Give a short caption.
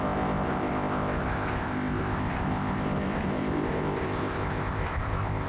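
City street traffic: road vehicles running past on wet streets.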